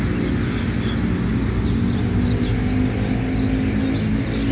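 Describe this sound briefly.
A vehicle engine's low hum that slowly fades away, with many small birds chirping over it.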